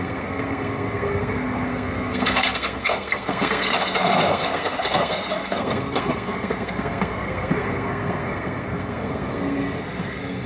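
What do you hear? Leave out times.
Kobelco SK220 hydraulic excavator's engine running steadily as its bucket digs into a pile of broken rock, stones scraping and clattering.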